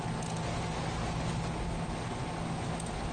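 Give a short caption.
Steady drone of running machinery with a low hum and a faint steady tone above it, broken by irregular short high-pitched clicks or hisses.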